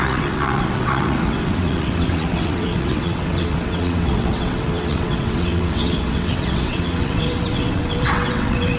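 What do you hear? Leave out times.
Small birds chirping and calling, with rapid high ticking and a few short whistles, over a steady low hum.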